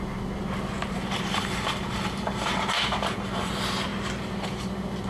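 Pages of a picture book being handled and turned, with one short papery flick about two and a half seconds in, over a faint steady hum.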